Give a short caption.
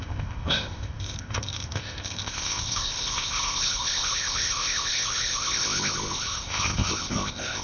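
Spinning reel drag clicking in short spurts.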